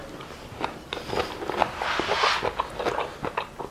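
A man chewing a mouthful of Korean-style cabbage salad with carrot: faint, crisp crunching that starts about a second in.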